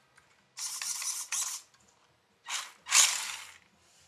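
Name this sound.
RC car motor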